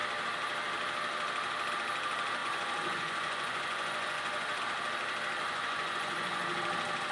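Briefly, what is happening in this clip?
1954 Monarch 10EE metal lathe running steadily, turning a bar with a carbide-insert tool, with a steady high whine throughout.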